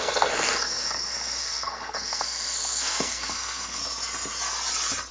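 Pur Steam handheld steam cleaner jetting steam onto ice on a frozen refrigerator evaporator panel: a steady loud hiss that dips briefly about one and a half seconds in and cuts off near the end.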